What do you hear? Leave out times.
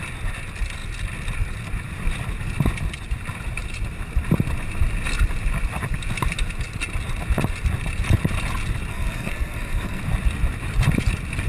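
Mountain bike riding fast down a rough dirt trail: a steady low rumble from the tyres on loose ground, broken by frequent sharp knocks and rattles as the bike hits bumps.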